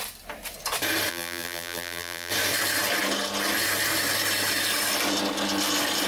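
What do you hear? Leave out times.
Pedestal drill running a hole saw through rectangular hollow steel section: a steady motor hum under the grating of the saw's teeth cutting the metal.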